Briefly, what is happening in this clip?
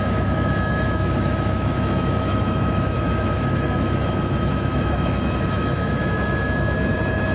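Helicopter in steady flight heard from inside the cabin: constant rotor and engine noise with a steady high-pitched whine layered over it.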